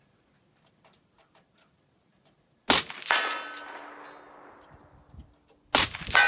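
Two shots from a 7.62x39 AR-15 about three seconds apart, each followed about half a second later by a metallic ring from a steel target being hit. The rifle has a Jewell trigger and an enhanced firing pin, and both rounds fire, so the pin is setting off the hard primers of the steel-cased ammo.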